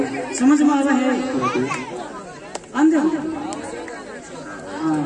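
Speech only: a man talking through a microphone and public-address loudspeakers, with other voices chattering.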